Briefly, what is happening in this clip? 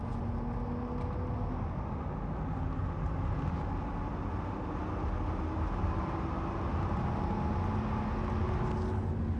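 GMC van's rear differential whining loudly over low road rumble while driving, the whine's pitch climbing slowly as the van gathers speed.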